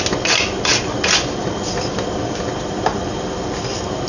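Chopsticks beating eggs in a ceramic bowl: quick clicking and swishing strokes about every half second, which stop about one and a half seconds in.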